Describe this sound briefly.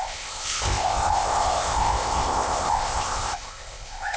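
A large flock of swans calling on open water: many short overlapping calls over a steady hiss.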